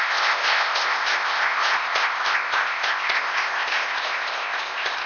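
A large seated audience applauding, with dense, steady clapping that eases a little near the end.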